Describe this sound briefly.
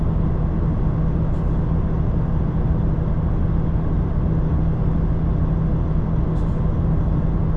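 Road-train prime mover's diesel engine idling steadily.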